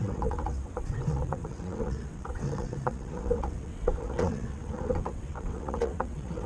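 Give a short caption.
Fishing reel being cranked to wind in a hooked fish.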